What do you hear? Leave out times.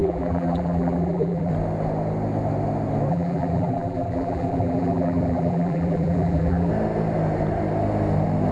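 Off-road vehicle engines running under load and revving as they wade through a flooded marsh, the pitch rising and falling.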